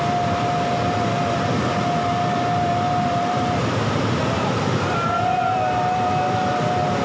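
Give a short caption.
Waterfall rushing steadily over rock ledges, with a few long, level tones held over the water noise.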